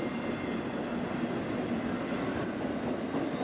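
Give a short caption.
Freight train of autorack cars rolling past close by: a steady, loud rumble and rattle of steel wheels on the rails, with faint high-pitched wheel squeal now and then.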